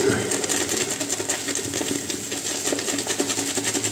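Omega shaving brush being worked against a tub of shaving soap, loading the bristles with lather: a faint, quick, wet ticking patter.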